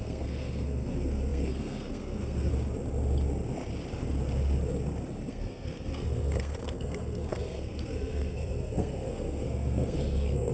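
A boat running at sea: a low, uneven engine and water rumble with water rushing along the hull, and wind buffeting the microphone.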